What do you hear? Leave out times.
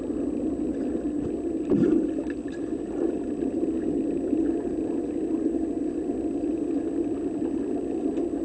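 Steady low motor hum recorded underwater, with a faint high whine and a few soft clicks.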